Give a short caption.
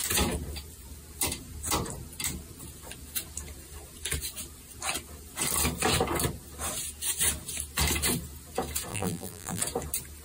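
Toy poodle tugging and chewing at a plaid cloth through a wire playpen: faint, irregular rattling and knocking of the wire mesh panel with rustling of the cloth, plus a few louder knocks.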